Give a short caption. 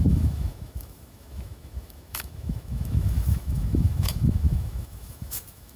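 Wind buffeting the microphone in an open field.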